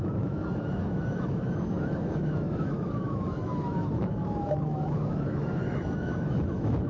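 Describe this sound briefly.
Police car siren on a wail, sweeping up quickly, holding.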